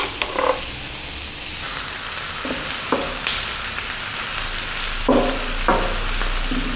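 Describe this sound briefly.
Chopped onion, celery and garlic sizzling gently in oil in a frying pan while a wooden spoon stirs them, with irregular scrapes and taps of the spoon against the pan.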